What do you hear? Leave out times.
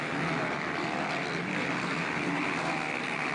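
Motocross bike engines revving on the track, loud and continuous, the pitch climbing and dropping again and again as riders throttle up and shift over the jumps.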